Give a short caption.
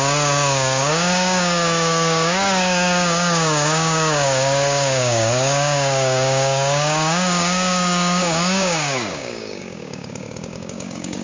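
Dolmar 7900 two-stroke chainsaw idling.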